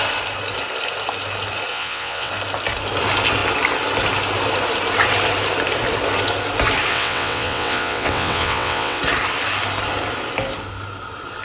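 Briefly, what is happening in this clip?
Chicken pieces sizzling and crackling as they fry in deep hot oil in a cast-iron karahi on high heat.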